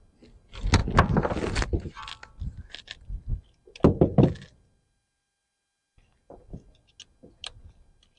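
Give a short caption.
Thunks and knocks of tools and parts being handled.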